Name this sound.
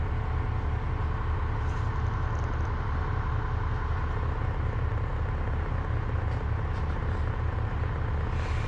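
diesel railcar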